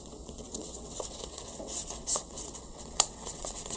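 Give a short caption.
A sheet of origami paper being folded by hand: faint, scattered rustling and crinkling as fingers crease folds and press them flat against the tabletop, with a few sharper clicks.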